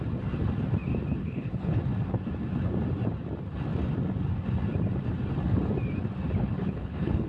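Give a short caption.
Steady engine and road noise of a moving vehicle, heard from on board as it drives along a wet road. A faint, wavering high tone comes and goes above the rumble.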